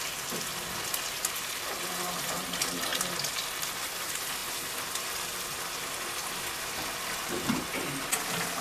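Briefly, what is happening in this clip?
A big pot of rice and vegetables boiling hard over a wood fire: a steady, rain-like bubbling hiss with fine crackles throughout.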